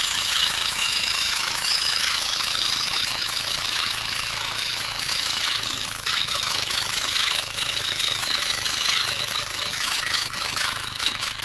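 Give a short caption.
Wall of subwoofers in a welded-up Nissan Almera SPL car playing bass at an extreme level. The pressure overloads the microphone into a steady, harsh, distorted rattle with air buffeting.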